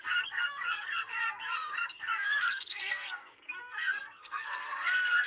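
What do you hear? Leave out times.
A flock of geese honking, many calls overlapping in a continuous din.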